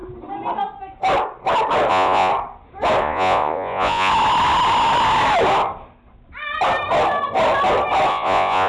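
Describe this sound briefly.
Girls screaming and shrieking with laughter while dogs bark and yelp in a fight, very loud and clipping.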